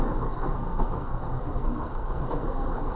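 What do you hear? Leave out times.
Class 628 diesel railcar running along the line, heard from the driver's cab: a steady engine drone mixed with wheel-on-rail rumble.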